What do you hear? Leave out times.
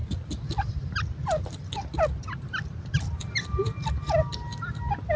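Grey francolin foraging on dry soil: many faint, light clicks and scratches as it pecks and steps over the clods.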